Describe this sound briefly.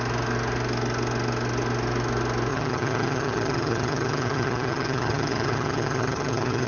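Film projector running: a steady mechanical hum and whir from its motor and film mechanism, with an even hiss over it.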